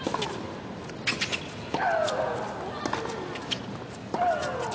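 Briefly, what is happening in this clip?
A tennis rally.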